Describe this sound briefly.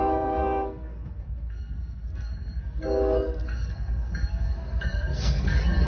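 BNSF freight train passing with its diesel locomotives' air horn sounding a chord: a long blast, a short blast.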